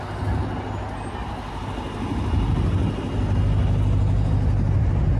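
Low engine rumble of a heavy road vehicle that grows louder from about two seconds in, over steady street traffic noise.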